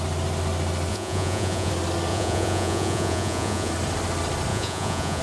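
John Deere tractor's diesel engine running steadily under load while it pulls a mounted reversible plough through stubble, with a strong low hum.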